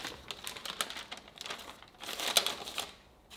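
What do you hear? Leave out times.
Parchment paper crinkling and rustling in irregular bursts as it is pressed and folded into a baking dish to line it.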